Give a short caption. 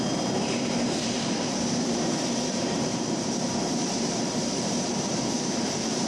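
Plastic-drum blow moulding machine running: a loud, steady hum and hiss with a few steady high tones.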